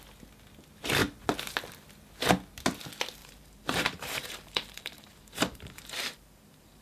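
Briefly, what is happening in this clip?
Thick, stretchy slime being stretched, folded and pressed by hand, giving about ten short, sharp crackles and pops in irregular clusters.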